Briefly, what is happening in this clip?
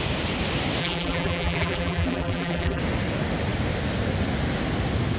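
River in spate rushing over rapids and through a narrow rock canyon: a loud, steady rush of whitewater.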